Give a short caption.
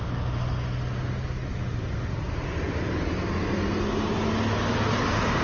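Road traffic: a nearby engine running steadily at low revs.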